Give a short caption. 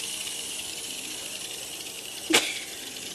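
Hexbug robotic toy buzzing as its vibration motor skitters it along, a steady rattly whir.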